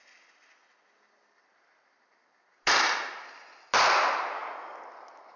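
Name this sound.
Roman candle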